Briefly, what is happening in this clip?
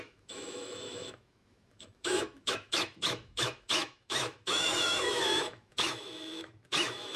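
Electric drill driving a self-tapping threaded insert into an aluminium extrusion, the insert cutting its own thread. The trigger is worked in many short pulses.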